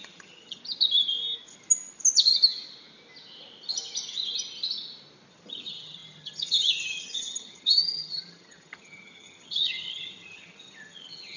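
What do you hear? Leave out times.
Songbirds singing outdoors.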